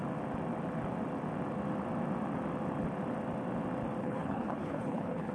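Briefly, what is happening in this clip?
Fresh Breeze Monster two-stroke paramotor engine and propeller running steadily in flight, a constant drone with a steady hum running through it.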